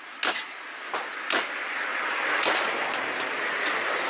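A vehicle passing on the road, its noise swelling through the second half, with several sharp knocks about a second apart in the first three seconds.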